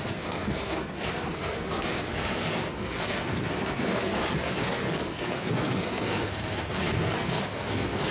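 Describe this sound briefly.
Dry fallen leaves rustling and crunching irregularly as two briard puppies romp and scuffle through a leaf pile.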